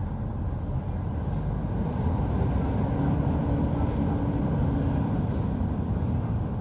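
2006 Hyundai Aero City 540 city bus engine heard from inside the passenger cabin, pulling louder for a few seconds with a steady whine over it, then easing off. A short hiss of air comes near the end.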